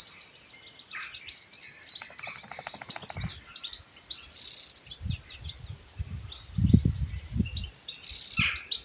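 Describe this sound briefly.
Several songbirds singing together, with many short chirps, trills and quick rising calls overlapping throughout.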